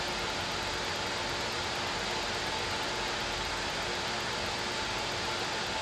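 Miniature Stirling engine running fast, its propeller spinning: a steady, even whir with faint steady tones in it.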